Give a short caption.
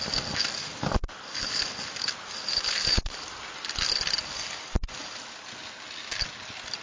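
Shark Navigator XL upright vacuum running and sucking up a pile of confetti, lint and debris through its hose wand.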